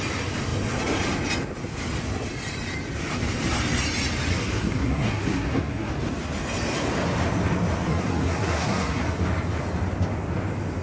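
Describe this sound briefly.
Double-stack intermodal well cars rolling past close by: a steady rumble and clatter of steel wheels on the rails, with high-pitched wheel squeal coming and going as the train takes the curve.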